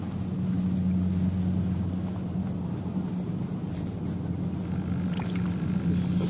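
An engine running with a steady low hum that does not change.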